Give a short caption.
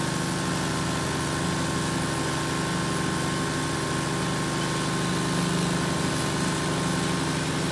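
Kawasaki 23 hp V-twin engine of a 2003 Hustler Shortcut 1500 zero-turn mower running steadily as the mower is driven across the lawn, swelling slightly a couple of times.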